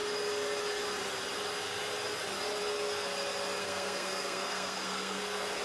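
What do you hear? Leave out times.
A few clicks and knocks.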